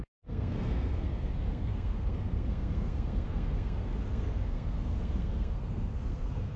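Shinkansen bullet train running along a viaduct, a steady rushing rumble heaviest in the low end, mixed with wind buffeting the microphone. There is a brief drop-out to silence just after the start.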